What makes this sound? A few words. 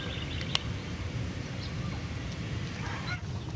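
ambience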